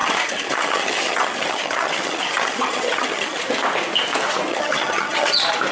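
Cycling-shoe cleats clicking on a hard floor as riders walk, an irregular click every half second or so, with voices murmuring around.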